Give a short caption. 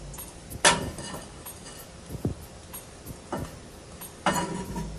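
A metal frying pan knocking against the cast grate of a gas stove as it is tilted to swirl the oil.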